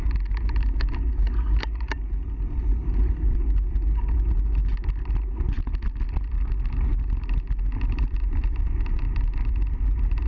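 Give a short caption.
Wind rushing over the microphone of a handlebar-mounted camera on a mountain bike at speed, with the steady rumble of tyres on a dirt trail and the bike rattling over bumps.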